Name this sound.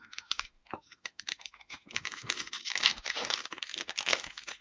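foil wrapper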